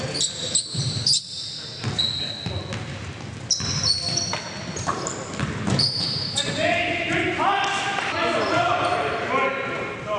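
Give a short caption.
Basketball game sound in a large, echoing gym.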